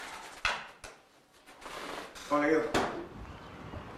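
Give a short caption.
Doves or pigeons cooing.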